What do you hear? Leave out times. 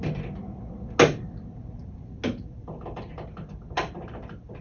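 A wall light switch clicking on and off over and over as a cockatoo flips it with its beak, in irregular runs of quick clicks with short pauses, a few clicks louder than the rest.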